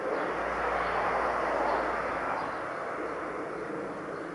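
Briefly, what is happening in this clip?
Twin-engine jet airliner flying overhead on its approach to land.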